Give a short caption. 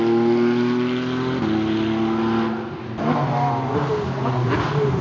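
Race car engines revving hard as cars pass one after another, with quick stepped gear changes and the pitch falling as each car goes by.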